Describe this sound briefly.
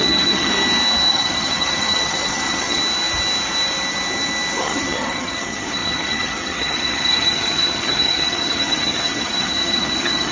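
iRobot Roomba robot vacuum running: the steady whir of its fan and brushes with a constant high whine, swelling and dipping a little as it moves.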